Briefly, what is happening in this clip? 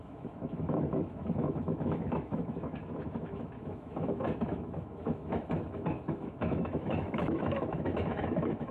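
Washing up at a kitchen sink: tap water running, with frequent irregular clatter and clinks of dishes being handled.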